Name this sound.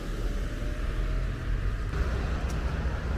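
traffic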